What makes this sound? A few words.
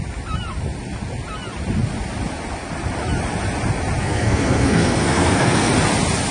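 ocean surf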